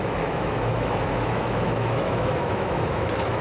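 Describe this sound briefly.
Steady rushing noise of a large aluminium degh of chicken and masala cooking hard on a stove.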